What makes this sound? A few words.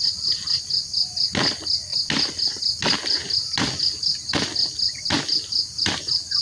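tool striking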